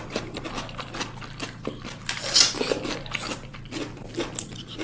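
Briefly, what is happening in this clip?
Two people biting into and chewing firm white-fleshed peaches: repeated crunching bites with chewing in between, several bites standing out louder than the rest.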